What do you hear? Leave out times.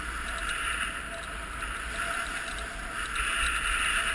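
Edges scraping and carving across firm, hard-packed groomed snow on a downhill run, the hiss swelling with each turn, over a steady low wind rumble on the camera microphone.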